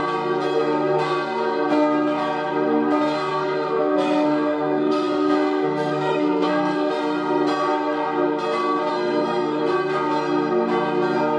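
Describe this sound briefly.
Bronze church bells cast in 1888 by Rüetschi of Aarau, tuned to E-flat, G, B-flat and the E-flat an octave above, ringing together. Their strikes overlap in a dense, unbroken peal.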